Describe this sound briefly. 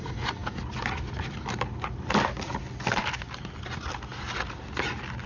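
Hands handling CD packaging and a clear plastic disc sleeve.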